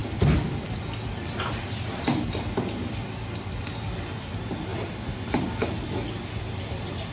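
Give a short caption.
Fish-preparation work at a wet workbench: irregular clicks and knocks of handling and cutting, over a steady hiss and low hum.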